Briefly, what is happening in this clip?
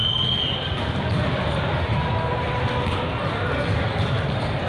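Echoing hubbub of a busy volleyball hall: many voices mixed with scattered thuds of volleyballs being hit and bouncing on several courts.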